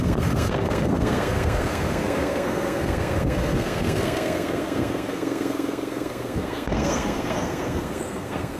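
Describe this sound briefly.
Distant aerial firework shells bursting.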